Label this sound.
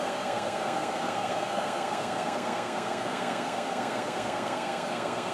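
plastic parts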